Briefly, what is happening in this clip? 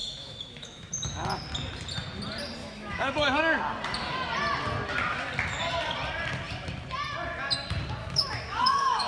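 Basketball game on a hardwood gym floor: the ball dribbling and bouncing, sneakers squeaking, and indistinct voices of players and spectators echoing in the hall.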